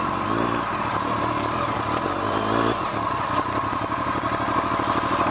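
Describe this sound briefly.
Motorcycle engine heard from the riding bike at low speed.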